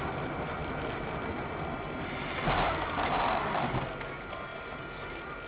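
Car engine and road noise heard from inside a moving car through a dashcam's microphone, steady, with a louder stretch about two and a half seconds in.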